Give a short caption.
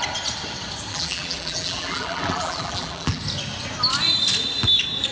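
Indoor basketball game sounds in a reverberant gym: players and spectators talking and calling out, with a basketball bouncing on the hardwood court.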